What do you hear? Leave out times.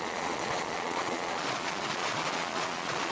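Water rushing and splashing into concrete trout-farm raceways.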